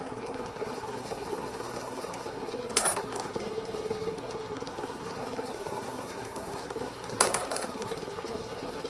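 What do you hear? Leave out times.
Milling machine spindle running steadily at high speed with a Hornady case-trimming cutter head, a constant hum with a steady whine, while .308 Winchester brass cases are trimmed one after another.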